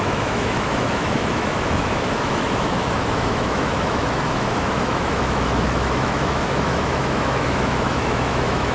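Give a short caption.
Floodwater rushing over rapids in a swollen river, a steady loud rush that grows a little louder. Under it, the engine of a Toyota 80 Series Land Cruiser runs low as the four-wheel drive comes up to the crossing.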